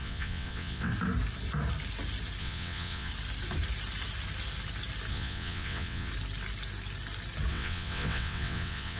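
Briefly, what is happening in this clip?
Floured mackerel pieces deep-frying in vegetable oil, a steady sizzle, the fish fried crisp.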